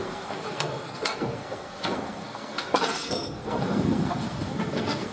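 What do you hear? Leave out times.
VL10 electric locomotive easing up to a passenger coach and coupling with SA-3 automatic couplers.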